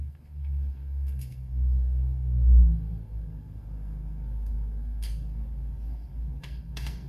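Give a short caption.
Scattered clicks and taps of plastic parts and a screwdriver as a Dart Zone Pro MK4 foam-dart blaster is taken apart.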